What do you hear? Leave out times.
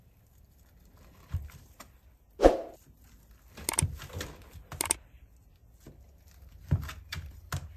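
Knife cutting cooked ham on a wooden cutting board, with scattered knocks and scrapes.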